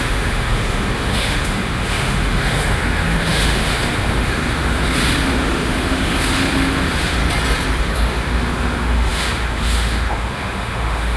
Chiayi Bus Stop - Commuting time street
Commuting time street, Sony PCM D50 + Soundman OKM II
Xi District, Chiayi City, Taiwan, 26 July 2013, 17:36